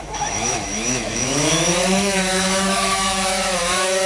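DJI Phantom 4 quadcopter's motors and propellers spinning up for takeoff: the whine rises in pitch over about two seconds, then holds steady as the drone lifts off and hovers.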